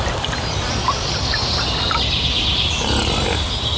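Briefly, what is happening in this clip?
Outdoor ambience.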